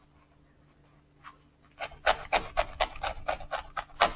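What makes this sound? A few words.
felting needle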